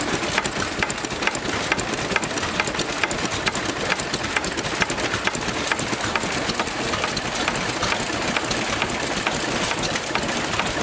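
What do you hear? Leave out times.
Several vintage stationary engines, Lister engines among them, running together at a steady speed: a dense, overlapping beat of firing strokes and exhaust.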